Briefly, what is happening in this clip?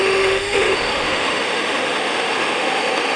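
Battery-powered trim router with a flush-trim bit running steadily as it cuts all the way through MDF along a circle jig. Its high whine dips briefly in pitch a few times as the bit bogs under load.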